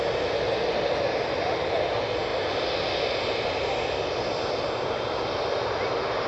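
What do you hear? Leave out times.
Boeing 737-800's CFM56-7B turbofan engines running at taxi power as the airliner taxies: a steady jet whine over a continuous rush.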